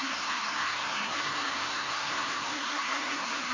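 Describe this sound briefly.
Electric drill boring into the stripped metal pivot screw of a balisong knife to drill it out, its motor pitch wavering as the bit bites.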